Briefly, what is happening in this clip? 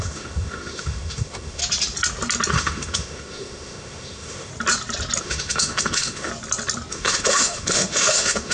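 A dog eating out of a metal cooking pot.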